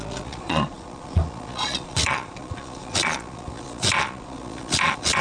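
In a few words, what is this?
knife chopping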